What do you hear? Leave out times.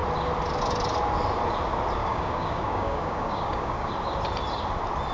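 Birds chirping in many short, high calls scattered throughout, over a steady low background rush.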